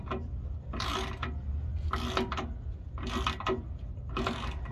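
Hand ratchet clicking in short runs about once a second, five strokes in all, as it turns the nut on the threaded rod of a bushing press tool. The tool is drawing a Meritor suspension pivot bushing into its bore.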